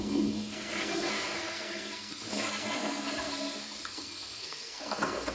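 Early-1960s Crane Saneto toilet flushed by its flushometer valve: a sudden loud rush of water begins just after the start, with a second surge about four and a half seconds in. The valve cuts off far too early, at about one gallon per flush by the uploader's account, so it often takes two flushes to clear the bowl.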